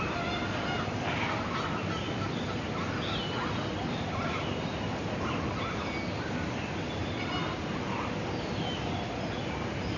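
A flock of flamingos calling, with many short, goose-like honks overlapping again and again over steady background noise.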